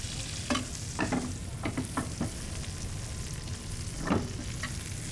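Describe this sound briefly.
Two New York strip steaks sizzling in garlic butter in a stainless-steel skillet. A metal spoon clinks against the pan over and over as the butter is basted over the steaks.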